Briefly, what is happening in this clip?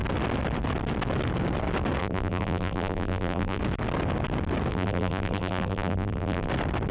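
Steady, loud rush of wind and road noise in a moving vehicle, with wind buffeting the microphone.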